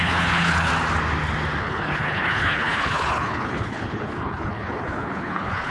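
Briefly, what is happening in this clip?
Motorway traffic: cars, a van and a line of coaches driving past.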